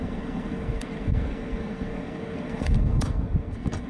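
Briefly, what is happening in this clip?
Sharp finger knocks on a Nokia N95 phone's lens shutter slider, picked up through the phone's own body.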